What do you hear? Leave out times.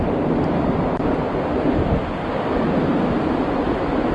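Steady rush of a hill stream's flowing water.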